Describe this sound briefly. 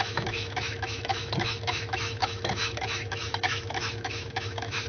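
Hand trigger spray bottle squirting water in rapid repeated strokes, rinsing silver chloride on filter paper in a Buchner funnel.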